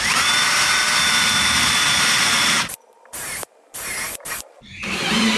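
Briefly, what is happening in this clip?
A chisel paring the edges of a recess cut into a hardwood leg end, with light scrapes and clicks.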